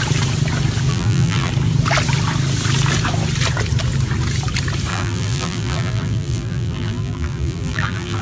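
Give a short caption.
Water splashing and sloshing in shallow water, with many short irregular splashes over a steady low rumble.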